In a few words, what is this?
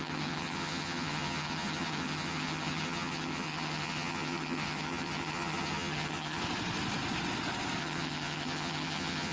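backhoe loader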